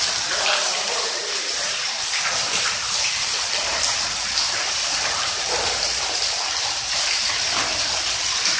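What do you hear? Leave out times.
Heavy rain pouring onto a flooded concrete floor: a steady rushing, splashing hiss of falling water.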